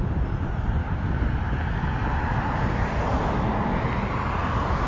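Street traffic: a passing car's tyre noise swells over the last few seconds, over a steady low rumble of wind on the microphone.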